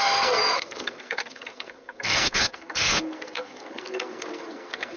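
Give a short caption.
Table saw running and cutting OSB board, its motor note steady, with several louder passes as the blade goes through the board before it winds down.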